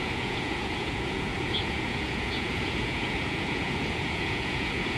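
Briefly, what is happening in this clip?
Steady outdoor background noise.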